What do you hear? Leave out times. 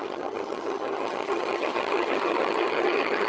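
Model train running along its track, getting steadily louder as it approaches.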